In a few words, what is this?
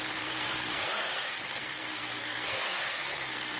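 motorcycle engine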